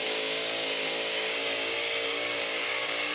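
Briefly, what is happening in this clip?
Supercharged engine of a modified pulling tractor at full throttle under load while pulling.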